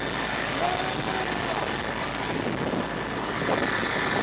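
Fire truck's engine running steadily to drive its roof water cannon, with the steady rush of the water spray.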